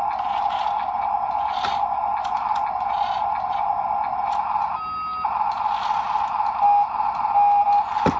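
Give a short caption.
Small electric motor and gearbox of a toy RC dump truck whining at a steady pitch, with scattered clicks and rattles.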